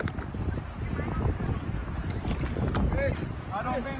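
Shouted calls from soccer players on the field, two short calls near the end, over a steady low rumble of outdoor noise with a few faint knocks.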